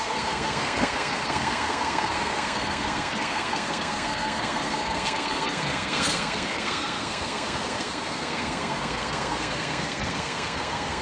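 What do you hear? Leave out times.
Fire engine's diesel idling steadily.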